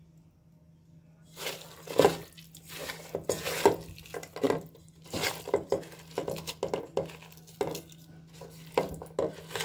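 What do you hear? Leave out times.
A bare hand mixing marinated chicken pieces, onions and spices in a rice cooker's metal inner pot.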